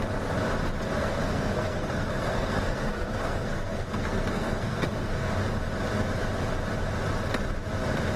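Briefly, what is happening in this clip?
Loud, steady noise inside an ASK 21 glider's cockpit during an aerotow takeoff: the glider's wheel rumbling over the grass strip and rushing airflow, with the tow plane's engine running ahead.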